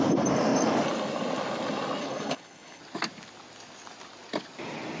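Utility buggy driving along a path, a steady noise that cuts off about two and a half seconds in. Then two sharp knocks of split logs being stacked into a steel charcoal kiln.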